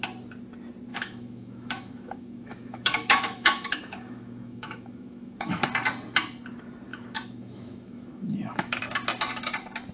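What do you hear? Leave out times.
Socket wrench and extension clicking and clinking against metal in short bursts while a bolt on a motorcycle engine guard is tightened by hand.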